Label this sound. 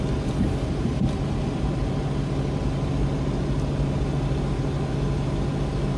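car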